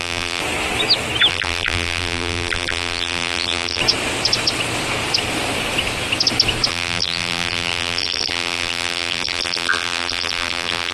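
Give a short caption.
Small songbirds singing and calling.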